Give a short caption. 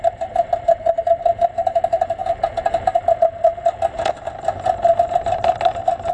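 Steady motor hum heard underwater, pulsing quickly and evenly.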